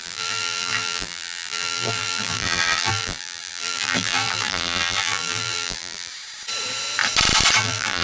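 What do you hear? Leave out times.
MIG welder arc crackling in repeated short bursts with pauses between: stitch and plug welding a steel reinforcing plate onto the car's sheet-metal floor.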